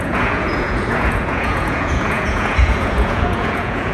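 Table tennis balls clicking off bats and tables, over a steady murmur of voices in the hall.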